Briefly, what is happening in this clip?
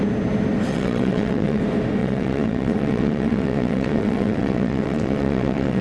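Steady cabin drone inside an Airbus A350-900 taxiing: its Rolls-Royce Trent XWB engines at taxi power and the cabin air system, with a steady hum tone over the low rumble.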